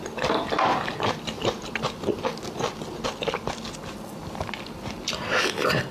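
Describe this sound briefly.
Close-miked wet chewing and lip-smacking.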